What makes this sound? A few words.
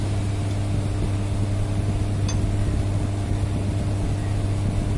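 hammering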